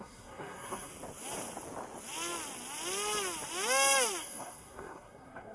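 Small electric RC plane's motor and propeller whining, its pitch rising and falling smoothly several times, loudest past the middle.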